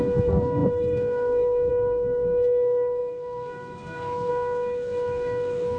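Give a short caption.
Federal Signal 508 rotating outdoor warning siren sounding a steady single tone during its test.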